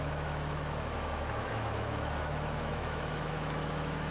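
Machinery running with a steady low hum over a hiss, its pitch shifting slightly about halfway through.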